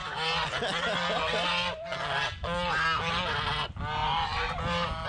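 A flock of domestic geese honking, many loud calls overlapping one another with only brief pauses.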